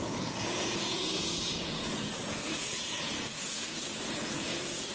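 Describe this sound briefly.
Mini tractor puller's engine running flat out under load through a full pull.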